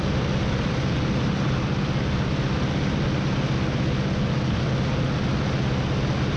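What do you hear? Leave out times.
Stearman biplane's radial engine running steadily in level flight, heard from a wing-mounted camera together with a constant rush of wind noise.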